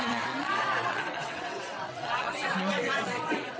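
Speech only: several voices talking at once, chattering in a large room.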